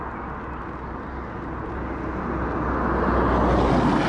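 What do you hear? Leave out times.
Road traffic passing on wet tarmac: cars, vans and Volvo FH trucks.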